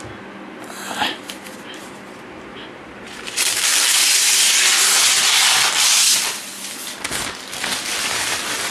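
Protective plastic film being peeled off a PC case's glass side panel: a loud tearing crackle for about three seconds in the middle, with quieter rustling of the film around it and a click about a second in.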